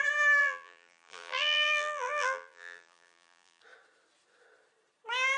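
Domestic cat meowing loudly three times in long, drawn-out calls, the second wavering in pitch near its end: a cat greeting its owner back after a long absence.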